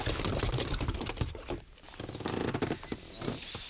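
Freshly caught small zander flapping, a rapid run of slaps and knocks that is dense for the first couple of seconds and then thins to a few scattered knocks.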